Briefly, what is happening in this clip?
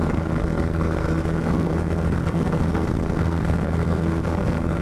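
Yamaha R15's single-cylinder engine running hard at high, steady revs on the highway, with wind and road rush.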